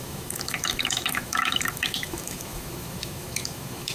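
Water dripping and splashing as a wad of soaked toilet paper is lifted out of a plastic cup of water with tongs and let back in: a quick cluster of patters and splashes in the first half, then a few single drips. The paper, soaked for about an hour, still comes out mostly in one piece.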